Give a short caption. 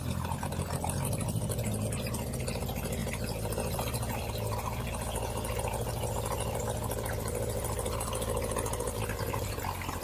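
Boat's outboard motor running steadily, with water noise over it.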